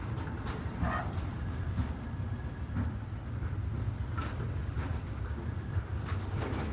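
Freight train of container and tank-container wagons rolling past close by: a steady low rumble of wheels on rail, with occasional sharp clacks and a brief squeal about a second in.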